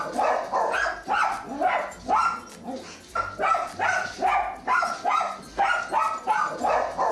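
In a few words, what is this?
dog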